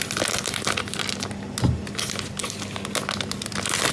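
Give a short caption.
Thin plastic bag crinkling as sticky SP cake emulsifier is squeezed out of it and scraped off with a silicone spatula.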